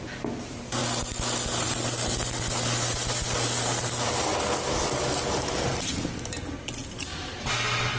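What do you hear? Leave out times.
Stick (arc) welding.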